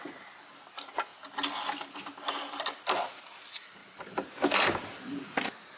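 A scattered series of light clicks and taps, with one louder clatter a little before the end.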